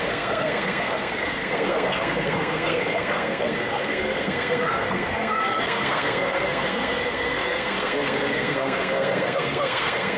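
Narrow-gauge steam locomotive standing under steam, hissing steadily, with a few faint brief noises over the hiss.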